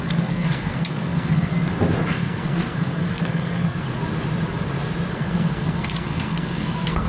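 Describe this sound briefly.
Food sizzling on a charcoal grill, with scattered short clicks of metal tongs against the grill grate as pieces are turned, over a steady low hum.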